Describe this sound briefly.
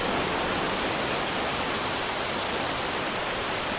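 Ocean surf washing up the beach, a steady rush that swells and fades several times as waves break.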